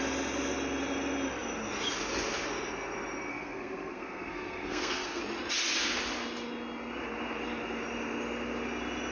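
Interior sound of a Wright Pulsar 2 single-deck bus on a VDL SB200 chassis running in service: a steady engine and drivetrain drone with short hisses of air, the loudest about five and a half seconds in. A thin high whine rises near the end.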